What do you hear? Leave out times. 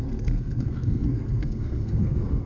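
Cyclocross bike being ridden hard over a rough course: a steady low rumble of tyres on the ground, with frequent sharp rattles and knocks from the bike over bumps.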